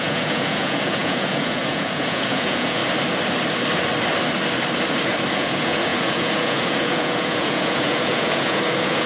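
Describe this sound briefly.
John Deere S780 combine with a 40-foot HD40R hinge draper header harvesting wheat: steady engine and threshing drone with a steady hum, growing gradually louder as the machine comes closer.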